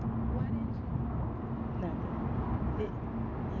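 Road noise inside a moving car: a steady low rumble of tyres and engine heard from the back seat, with a faint hum over it.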